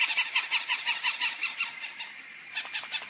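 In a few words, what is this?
toy dog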